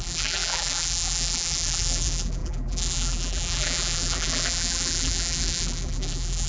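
Homemade rain stick, a paper towel roll holding rice and a twisted length of crumpled aluminium foil, being turned over so the rice trickles down through the tube with a rain-like hiss. The hiss swells loudest about half a second in and again near the end, dipping briefly in between as the tube is tipped back.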